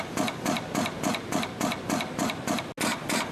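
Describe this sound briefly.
Pneumatic cutter head of a dual belt tractor feed system shearing thin metal strip into blanks.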